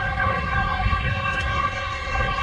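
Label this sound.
train horn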